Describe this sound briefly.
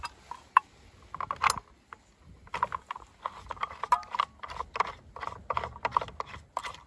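Brush cutter handlebar being fitted into its clamp on the shaft.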